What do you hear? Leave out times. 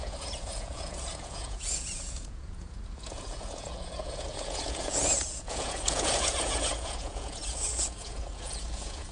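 1:10 RC rock crawler's electric brushless drivetrain whirring in short surges as throttle is applied, its tyres scrabbling on a sloped rubber surface and dry leaves.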